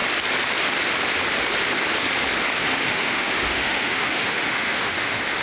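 Large audience of students applauding, a dense steady clapping.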